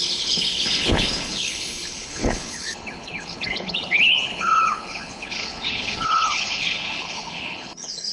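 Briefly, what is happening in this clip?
Rushing water from a waterfall and river rapids as a steady hiss with a few calls over it. It gives way to a series of short bird recordings, various birds chirping and calling.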